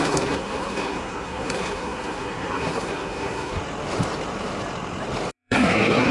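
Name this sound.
ambient noise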